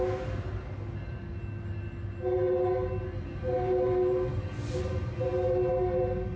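Metrolink commuter train passing with a low rolling rumble, while its multi-note chord horn sounds four blasts: one at the start and three more in the second half. A brief hiss comes between the last two blasts.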